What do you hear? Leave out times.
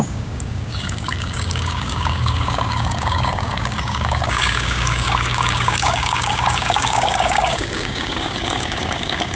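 Tap water poured from a plastic gallon jug into a heated plastic water bowl.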